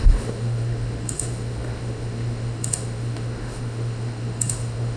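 Three faint double clicks at the computer, about a second and a half apart, over a low steady hum; a soft thump just after the start.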